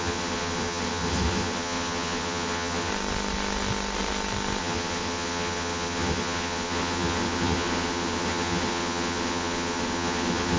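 Steady electrical mains hum: a buzz of several fixed tones that does not change.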